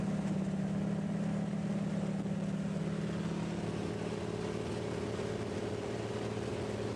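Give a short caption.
Small propeller plane's engine droning steadily, heard from inside the cockpit.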